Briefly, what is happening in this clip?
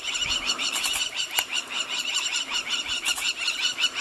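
Natural bush ambience: a steady, high-pitched, fast-pulsing chorus with a few low rumbles.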